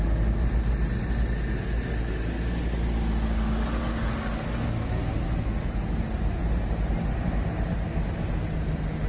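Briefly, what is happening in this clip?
Heavy loaded sugarcane trucks passing close by one after another, their diesel engines running loudly under load on a steep climb.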